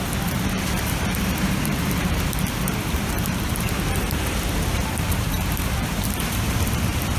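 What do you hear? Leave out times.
Steady rain falling on wet pavement and puddles, over a low rumble of city traffic.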